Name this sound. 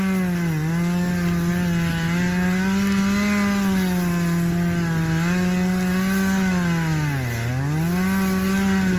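chainsaw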